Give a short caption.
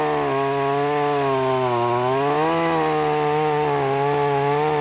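Echo CS-2511T top-handle chainsaw's small two-stroke engine revving and cutting through logs, its pitch sagging and recovering as the chain bites.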